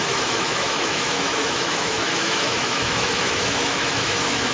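Hand-held hair dryer running steadily, a constant rush of air as hair is blow-dried over a round brush.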